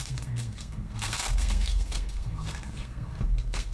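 Trading-card pack wrappers crinkling and rustling as packs are opened and cards handled, in irregular bursts with the loudest about one and a half seconds in.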